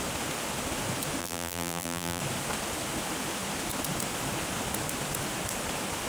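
A small kindling fire crackling: about a dozen sharp, high-pitched pops in three clusters, over a steady rush of flowing water.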